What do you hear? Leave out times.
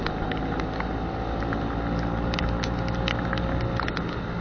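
Classic two-stroke Vespa scooter running on the road in the rain, a steady engine note with wind and wet-road noise and its pitch gliding up and down with the throttle, plus scattered sharp clicks.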